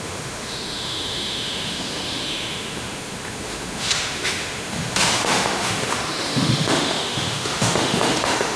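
Footsteps on a hard floor with rustling and knocks from handling the camera, irregular, starting about four seconds in after a few seconds of faint hiss.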